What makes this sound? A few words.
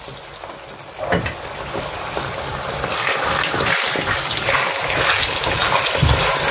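frying food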